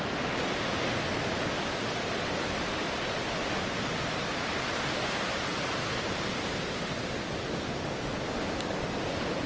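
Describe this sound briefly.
Steady ocean surf breaking on the beach, with some wind noise on the microphone. Three brief, sharp sounds stand out.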